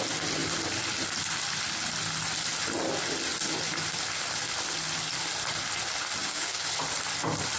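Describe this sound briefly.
Chopped capsicum and green beans sizzling in hot butter and oil in a non-stick wok: a steady frying hiss with a few faint soft knocks.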